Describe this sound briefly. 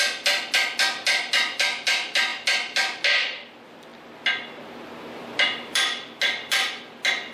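Ball-peen hammer striking a steel drift punch to drive steel shafts out of a welded pivot assembly.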